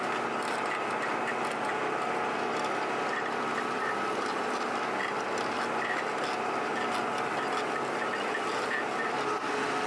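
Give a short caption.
John Deere tractor's diesel engine running steadily under load while working a field, heard from the driver's seat.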